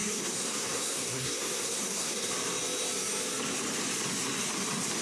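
Steady machine noise in a workshop: a constant hiss with an even hum under it, unchanging throughout.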